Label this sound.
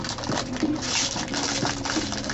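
card pack wrapper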